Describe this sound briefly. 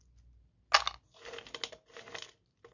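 Fingers crushing and crumbling broken slate pencil pieces against a stainless steel bowl: gritty crunching and scraping in irregular bursts.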